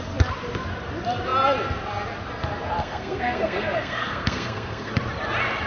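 Volleyball hits and bounces: a sharp smack about half a second in, the loudest sound, and another near the end, amid players' voices calling out.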